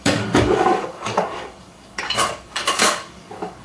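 A china plate set down with a clatter in a stainless-steel sink, followed by scattered clinks and taps as a glass jar is opened and its lid put down on the counter.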